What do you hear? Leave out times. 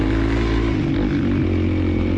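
Small trail motorcycle's engine running continuously under way, its pitch wavering slightly up and down with the throttle.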